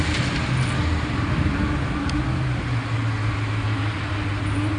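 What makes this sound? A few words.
vehicle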